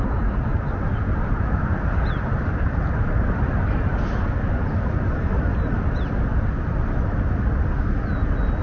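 Steady wind rumble on the microphone, fluttering low and even throughout, with a few faint high bird chirps now and then.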